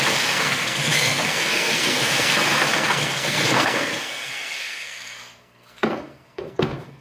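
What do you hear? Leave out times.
Old corded electric drill with a 5/8-inch twist bit boring through a refrigerator's sheet-metal side, foam insulation and plastic liner.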